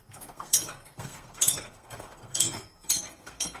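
Tower chime bells struck one note at a time from the wooden baton console, a slow tune picked out by a beginner, each strike ringing on. There are about six notes, somewhat unevenly spaced, a little under a second apart.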